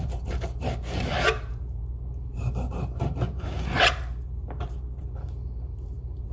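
Cutco kitchen knife slicing raw chicken breast on a plastic cutting board: soft rasping strokes of the blade through the meat and against the board. Two strokes are louder, one just over half a second in and one about three and a half seconds in.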